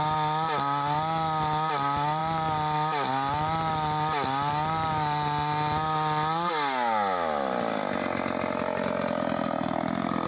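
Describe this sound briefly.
Stihl 038 two-stroke chainsaw running at high revs while ripping a log lengthwise into boards. Its pitch wavers steadily under the load of the cut and dips and recovers a few times.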